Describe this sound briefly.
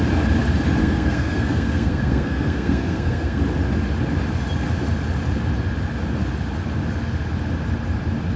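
Diesel locomotive hauling passenger coaches: a low engine and wheel rumble with a steady high whine above it, slowly fading as the train moves away.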